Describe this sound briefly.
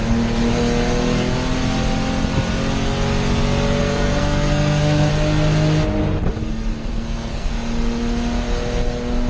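Spec E30 BMW race car's straight-six engine heard from inside the cabin, pulling at high revs with a steadily rising pitch.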